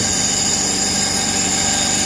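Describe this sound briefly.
Sea-Doo RX DI's two-stroke twin-cylinder engine idling steadily on land, running on a garden-hose flush.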